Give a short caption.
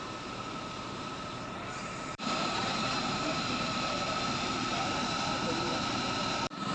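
Fire engine running steadily to drive its water pump, with hoses charged, a constant high whine and a low rumble.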